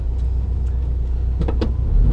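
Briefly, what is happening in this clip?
A vehicle driving on a rough gravel dirt road: a continuous low rumble from the engine and tyres, broken by sharp knocks and rattles from the uneven surface.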